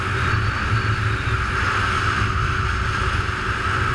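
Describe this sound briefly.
Small motorcycle engine running steadily at cruising speed, heard from the rider's seat, with heavy wind rumble on the microphone and a steady high whine over it.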